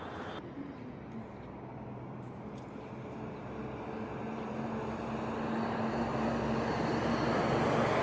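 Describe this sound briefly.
Heavy vehicles driving past one after another on a city street: a transit bus, a box truck and a rear-loader garbage truck, engine and tyre noise swelling and fading with each pass.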